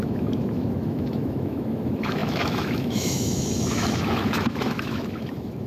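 Steady low wind rumble on the microphone over shallow seawater, with splashing and sloshing for a couple of seconds near the middle as a large coral rock is tipped over in ankle-deep water, and a single sharp knock a little later.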